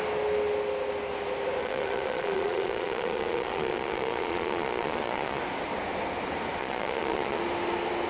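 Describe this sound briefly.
Fukuoka City Subway 1000 series train running through a tunnel, heard from inside the car: a steady rumble of wheels and running noise.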